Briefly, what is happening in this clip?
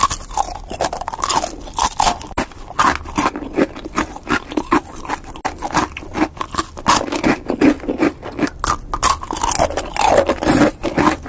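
Caramel-coated popcorn being bitten and chewed close to the microphone: a continuous run of crisp, rapid crunches and crackles.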